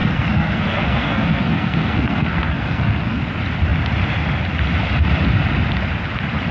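Gusty wind buffeting the microphone, a steady rumbling hiss, with a faint wash of sea water behind it.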